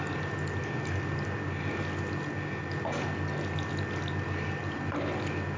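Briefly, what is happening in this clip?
Spatula stirring thick, creamy white-sauce pasta in a pan: soft, wet squelching.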